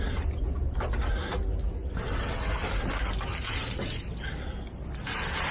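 Footsteps climbing stone steps, a few scattered scuffs and taps, over a steady low rumble.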